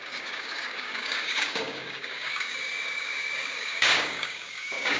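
Battery-powered toy train motor whirring with a thin steady whine, and a sharp plastic clatter about four seconds in as the engines pile into each other, with another loud clatter near the end.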